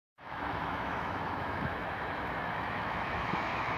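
Steady noise of road traffic on a highway, starting suddenly about half a second in.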